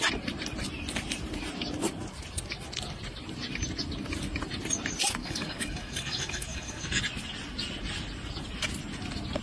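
Puppies suckling at their mother's teats: scattered small wet clicks and smacks, with a louder smack right at the start and another about five seconds in.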